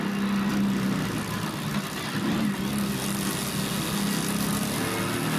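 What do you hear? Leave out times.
BMW E46 325ti Compact's 2.5-litre straight-six engine heard from inside the cabin while driven hard, its pitch repeatedly rising under acceleration and dropping as it lifts or shifts, over a steady hiss of tyres and wind.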